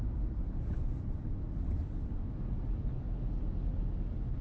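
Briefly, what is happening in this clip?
Car driving, with a continuous low rumble of engine and road.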